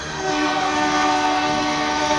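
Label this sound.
train horn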